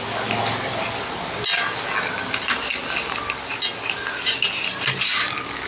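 Rolled paper tubes being woven between upright paper-tube spokes: faint, irregular light clicks and taps of paper against paper and the tabletop, starting about a second in.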